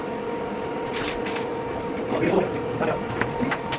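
Steady electrical hum of a portable inverter arc-welding machine switched on between welds, with a few light metal clicks and taps a little past a second in.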